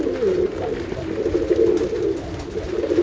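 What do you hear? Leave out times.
A loft of Bowden tippler pigeons cooing continuously, many low coos from several birds overlapping.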